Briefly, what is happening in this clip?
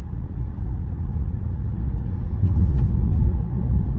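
Mercedes-AMG GLE 53 under way, heard from inside the cabin.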